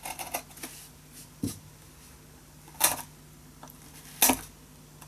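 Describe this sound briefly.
A hand gouge paring down small wooden cleats glued across the cracks inside a cello top.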